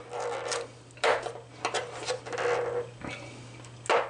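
Flat-head screwdriver scraping and prying at the plastic cover over a water heater's anode-rod port, with scratching and several sharp clicks as the cover works loose; the loudest click comes a little over a second in.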